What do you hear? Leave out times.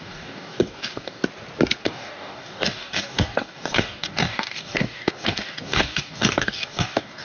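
Axe splitting firewood rounds on a stump chopping block.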